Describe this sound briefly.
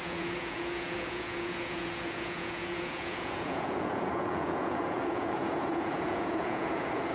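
Subway train pulling in alongside an underground platform, its running noise loud and steady, with a whine that falls slowly in pitch as it brakes.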